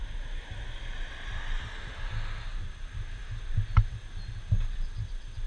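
Wind buffeting the microphone in uneven gusts over a faint steady rush of river water, with one sharp click about four seconds in.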